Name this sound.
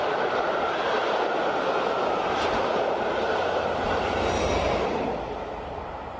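steam locomotive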